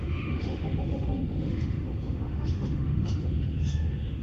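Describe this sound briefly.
Birds chirping and calling, with repeated rising-and-falling chirps and rapid short high notes, over a low steady rumble.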